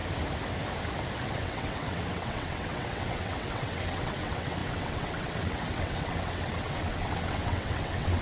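Steady summer rain falling, an even unbroken hiss of drops.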